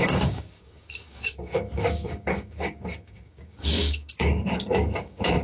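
Metal hand tools clinking and scraping as an adjustable wrench is handled and fitted onto the cap of a thermostatic radiator steam trap: scattered sharp clicks and knocks, with a short rasping scrape about three and a half seconds in.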